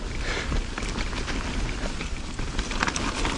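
Mountain bike riding fast down a dirt forest singletrack: a steady rumble of wind on the camera microphone, with tyre noise and short clattering knocks from the bike over the rough trail.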